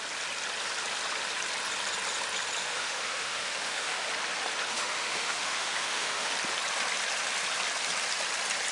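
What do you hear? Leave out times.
G-scale garden model train running on its track, its wheels clicking on the rails.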